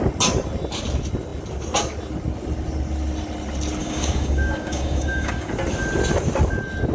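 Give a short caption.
2014 Bobcat E26 mini excavator's diesel engine running steadily while the arm and bucket work.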